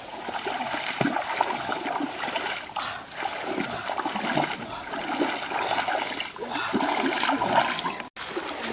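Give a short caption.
Water splashing as people wade through a shallow river.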